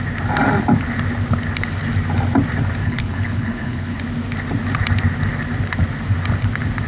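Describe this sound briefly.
Sailboat under way: a faint, steady wash of wind and water.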